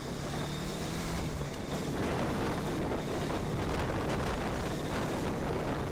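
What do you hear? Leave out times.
Trasher 520 quad bike engine under way, its pitch climbing and dropping back again and again as it pulls along.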